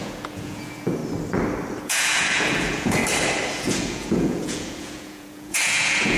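Foil blades striking and fencers' feet stamping and landing on a wooden floor: several sharp hits, the loudest about one and a half seconds in and again about five and a half seconds in, each echoing around a large hall.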